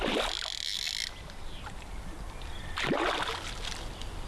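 Hooked rainbow trout thrashing and splashing at the water surface while it is played in on a fly line, with splashes near the start and again about three seconds in and a brief hiss of spray between them. A steady low rumble runs underneath.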